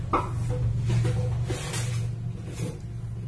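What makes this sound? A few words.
kitchen utensils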